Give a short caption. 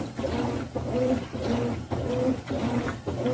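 Consul 13 kg top-load washing machine agitating a duvet in water.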